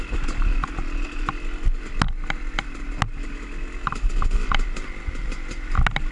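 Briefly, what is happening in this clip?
Yamaha YZ250 two-stroke dirt bike engine running steadily while riding a rough trail, with frequent knocks and clatter from the bumps.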